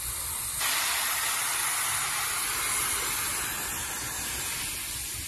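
Nitrogen hissing steadily out of a refrigerator's sealed system through the manifold gauge hoses, as the pressure-test charge is vented before vacuuming. The hiss gets louder about half a second in.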